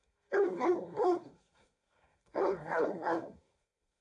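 A dog barking: two quick runs of three barks each, the first about half a second in and the second about two and a half seconds in.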